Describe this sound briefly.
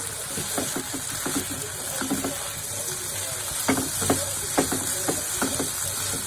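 Drumstick (moringa pod) pieces and grated coconut sizzling in a nonstick frying pan while a silicone spatula stirs them, giving many short scrapes and taps against the pan over a steady hiss.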